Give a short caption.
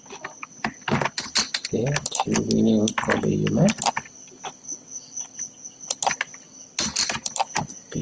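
Computer keyboard typing and mouse clicks in quick irregular runs, with a voice speaking in two short stretches between them and a faint steady high whine underneath.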